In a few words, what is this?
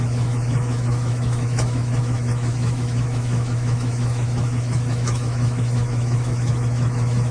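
washing machine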